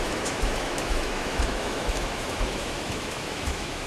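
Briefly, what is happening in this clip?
Steady rain falling, with scattered sharper taps of drops striking nearby surfaces.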